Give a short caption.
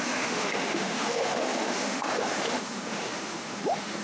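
Floodwater running and trickling in a steady wash, with a few brief gurgles.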